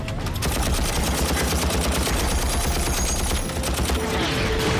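Sustained rapid automatic fire from a helicopter door gun, a dense stream of shots over the low rumble of the helicopter's rotors.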